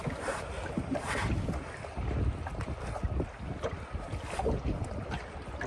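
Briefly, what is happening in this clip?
Wind buffeting the microphone on a small fishing boat, with scattered knocks, clunks and rustles of handling.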